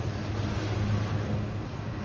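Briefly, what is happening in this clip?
Union Pacific freight train's autorack cars rolling past, a steady low rumble of steel wheels on rail.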